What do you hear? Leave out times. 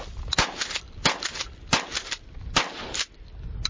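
A New Haven Model 600 AT 12-gauge pump-action shotgun (a Mossberg 500 type) with a cut-down barrel is fired several times in quick succession, with the pump worked between shots. It is being test-fired with a newly fitted ejector, which now throws the spent shells out properly.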